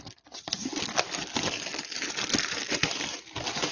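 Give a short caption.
A cardboard trading-card hobby box being handled and opened: scattered knocks and taps.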